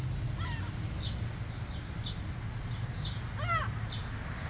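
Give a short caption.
Gull calls.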